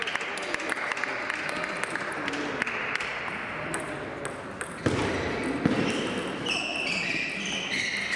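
Table tennis balls clicking sharply and often on bats, tables and floor in a hall with several matches going on, over background voices.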